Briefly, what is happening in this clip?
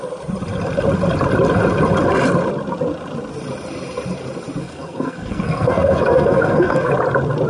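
Scuba diver breathing through a regulator underwater: a short hiss on each inhale.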